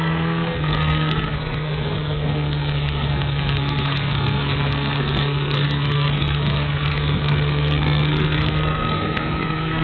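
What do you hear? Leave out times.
A vehicle's engine running at road speed, heard from on board under steady wind rush.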